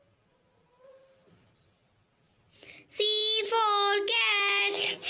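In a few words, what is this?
child singing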